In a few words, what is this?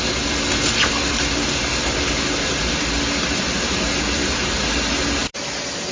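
fishing line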